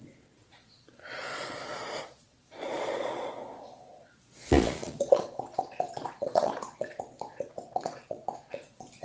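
Two deep breaths, then a 20-ounce plastic bottle of grape soda being chugged from about four and a half seconds in: rapid gulping swallows, several a second, with the soda glugging out of the upturned bottle.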